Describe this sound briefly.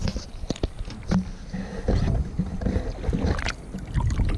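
River water rushing and splashing against a camera held at the surface and dipped under it, heard as a muffled low rumble with many sharp splashes and knocks.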